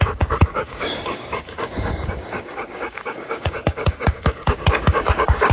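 Redbone coonhound panting hard close by, a quick run of short breaths that comes thicker over the last couple of seconds.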